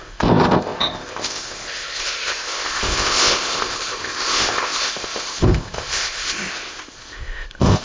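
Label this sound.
glass bottle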